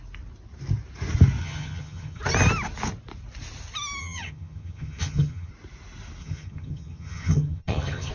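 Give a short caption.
Kittens mewing: about four short, high-pitched mews, several of them sliding down in pitch.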